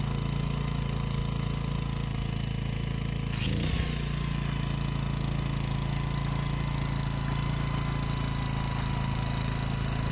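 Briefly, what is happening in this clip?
A Powerhouse portable generator running steadily.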